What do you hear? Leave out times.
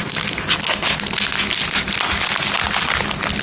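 Plastic biscuit wrapper crinkling in irregular bursts as hands squeeze and open it. The foil-lined inner pack rustles as the stack of biscuits is pulled out.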